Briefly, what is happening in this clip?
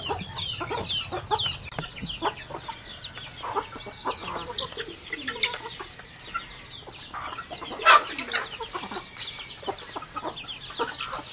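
A flock of chickens clucking and calling while feeding, many short high-pitched cheeps mixed with lower clucks.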